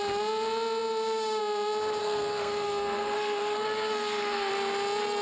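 Mini FPV quadcopter's brushless motors and propellers running with a steady high whine that wavers a little in pitch, rising slightly at the start. A rush of air grows over it after about two seconds.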